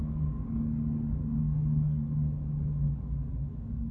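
A low, steady hum over a faint rumble; the hum fades out near the end.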